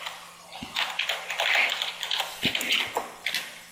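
Computer keyboard typing: a faint run of irregular keystrokes starting about a second in.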